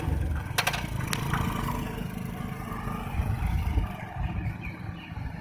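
JCB backhoe loader's diesel engine running with a steady low rumble, with a few sharp metallic clanks about half a second in.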